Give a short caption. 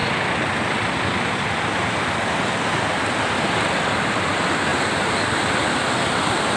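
Muddy floodwater rushing steadily across a dirt road and spilling over its edge, a continuous unbroken rush of water.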